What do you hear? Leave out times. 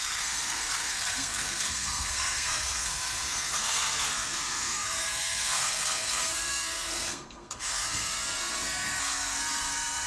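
Handheld electric trimmer running continuously as it trims hair around the ear and neck, a steady motor buzz that rises and falls a little in level.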